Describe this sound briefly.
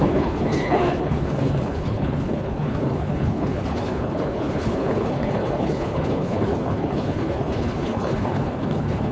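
Electric airport express train under way, heard inside a passenger car: a steady rumble of wheels on the track with a low hum.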